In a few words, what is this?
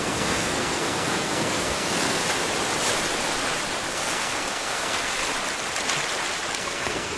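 noise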